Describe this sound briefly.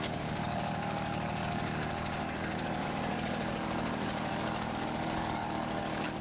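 Victa Cortina 2 rotary lawn mower's 125cc two-stroke engine running steadily as it is pushed over the lawn mowing grass.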